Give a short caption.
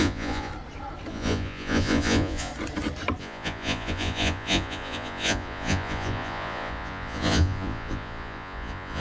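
Steel chisel paring wood by hand.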